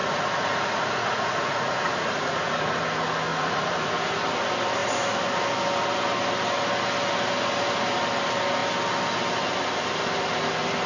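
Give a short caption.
A job-site machine's engine running steadily, its pitch shifting slightly now and then.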